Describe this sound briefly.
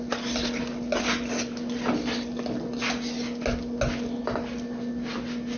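Scattered clinks and taps of kitchenware: a wire whisk scraping and knocking against an enamel pot while whipping mashed potatoes, with utensils and dishes handled on the counter. A few louder knocks stand out, over a steady low hum.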